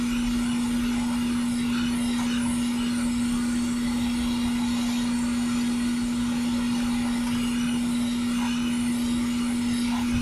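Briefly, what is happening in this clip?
Hot air rework station blowing steadily through its nozzle onto a surface-mount MOSFET, melting the solder to lift the part off the board. It makes an even hiss of air over a constant hum.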